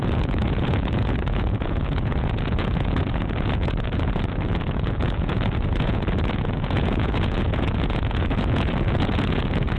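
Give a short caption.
Riding motorcycle at cruising speed: steady wind rushing over the microphone mixed with the drone of the engine and the road.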